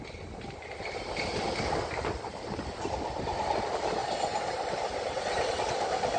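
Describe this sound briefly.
JR Freight EF210 electric locomotive and a long rake of Koki container flatcars rolling past, wheels clattering over the rail joints.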